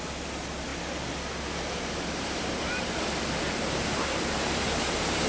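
Steady rushing of water from a weir, mixed with wind on the microphone, over the low running of a Ford GPA amphibious jeep's engine. The whole grows gradually louder.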